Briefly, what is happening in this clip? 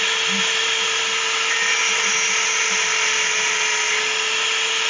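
Electric angle grinder with a thin cutting disc running at steady speed, grinding at a stainless-steel wire fish hook.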